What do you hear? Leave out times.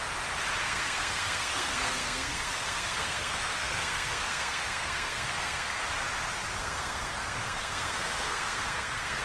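Riverside Geyser erupting: a steady rushing hiss of its water column jetting out and the spray raining down onto the river.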